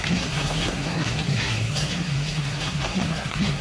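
A young macaque nibbling and chewing a snack: small, irregular clicks and crunches of eating, over a low steady hum.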